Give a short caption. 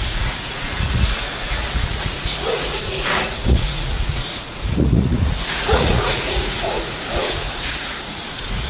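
Garden hose spray nozzle hissing steadily as water is sprayed over an RV's rubber roof, rinsing it, with wind rumbling on the microphone.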